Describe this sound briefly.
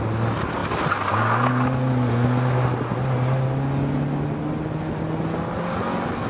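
Honda Civic autocross car's engine working hard through a timed run, its pitch climbing under acceleration and dropping off between pulls, over steady road and wind noise.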